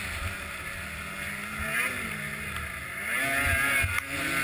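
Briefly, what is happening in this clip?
Race snowmobile's two-stroke engine at full race pace, its pitch rising and falling again and again as the throttle is opened and closed through the course, with wind rushing over the helmet-camera microphone.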